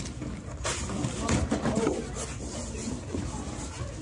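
Cardboard shipping box being opened by hand: flaps rubbing and scraping, with two sharp snaps about one and one and a half seconds in.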